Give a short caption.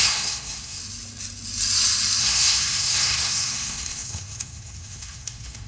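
Saucepan of hot caramel plunged into a bowl of cold water, hissing and sizzling.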